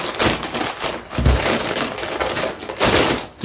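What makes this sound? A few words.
packaging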